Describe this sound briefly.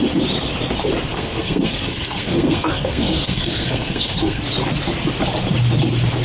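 A crowded brood of ducklings peeping, many short high peeps overlapping without a break, with the patter of their feet on plastic sheeting and straw.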